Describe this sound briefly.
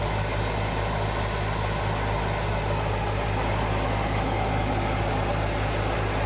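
Fiat 480 tractor's diesel engine running steadily while driving a wheat thresher.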